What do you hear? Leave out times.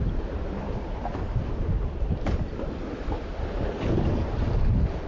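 Wind buffeting the microphone over a choppy sea, with waves slapping against a small boat's hull and a few faint clicks.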